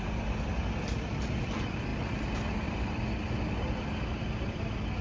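Steady hum of idling vehicle engines and traffic, with a few faint clicks between about one and one and a half seconds in.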